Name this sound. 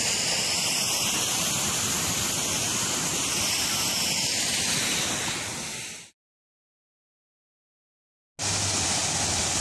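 creek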